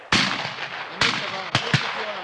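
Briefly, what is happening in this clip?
Shotguns firing at ducks in flight.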